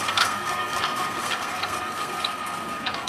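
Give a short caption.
Hata Iron Works HT-AP15SS-U 15-station rotary tablet press running with a steady whine and irregular mechanical clicking.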